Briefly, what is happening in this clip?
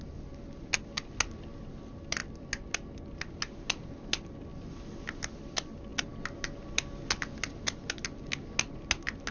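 Quick, irregular light clicks and taps in uneven runs, from small metal pieces (a gold ring and a silver cylinder) handled in white cotton gloves close to the microphone. A faint steady hum runs underneath.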